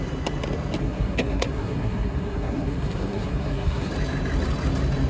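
Diesel locomotive engine running in the distance as the train approaches at dead-slow speed, a low rumble that grows slightly louder; a few sharp clicks about a half to one and a half seconds in.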